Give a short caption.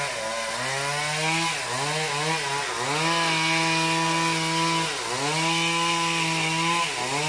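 Two-stroke chainsaw running at high revs and cutting wood.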